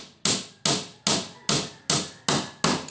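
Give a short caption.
Claw hammer driving a nail into a wooden speaker-box panel: two light taps to start the nail.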